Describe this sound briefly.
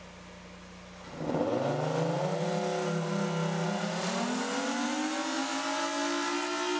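A steady low hum.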